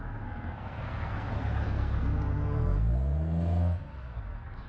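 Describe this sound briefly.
Road traffic: cars passing and accelerating, their engine note rising.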